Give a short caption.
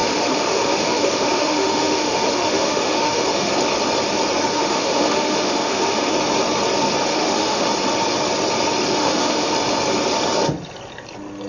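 Hoover Nextra washing machine taking in water through its inlet valve during the prewash.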